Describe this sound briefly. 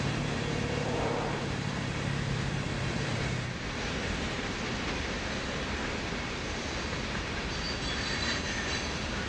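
Bucket truck's engine running with its hydraulic system working the aerial boom as it is folded and rotated toward its stowed position.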